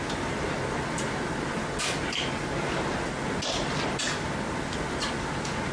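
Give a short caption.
Snow crab leg shells cracking and snapping as they are broken apart by hand: a string of irregular sharp cracks and clicks.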